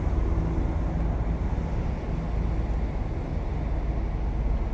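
Wind buffeting the microphone of a bicycle-mounted action camera while riding, a steady low rumble.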